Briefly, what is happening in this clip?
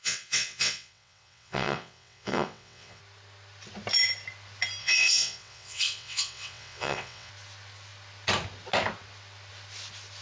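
Hammer taps and metallic knocks on steel as a worn ball bearing is knocked off a vintage Lister D engine's crankshaft held in a bench vise. A quick run of about seven light taps comes first.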